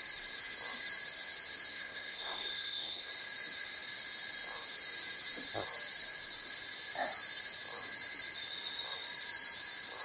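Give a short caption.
A steady chorus of forest insects, several high tones layered together without a break.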